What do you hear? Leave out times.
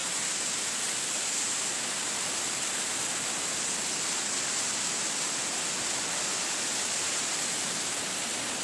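Swollen floodwater rushing through a dam and churning into whitewater below it: a loud, steady rush of water without a break.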